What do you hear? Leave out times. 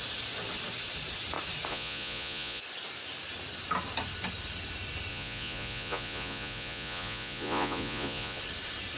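Scattered metal clinks and taps of a socket wrench and extension against the parts of a scrapped diesel engine being taken apart, over a steady high hiss.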